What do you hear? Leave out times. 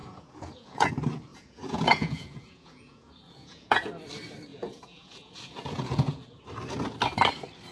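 Fired clay bricks clinking and knocking against one another as they are laid onto a stack by hand, in many sharp, irregular strikes, with voices talking in between.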